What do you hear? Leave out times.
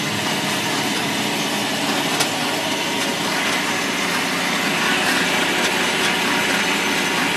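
John Deere 6820's six-cylinder diesel engine running steadily under load, heard from inside the cab as the tractor pulls a Knight triple press, with a steady drone and rumble.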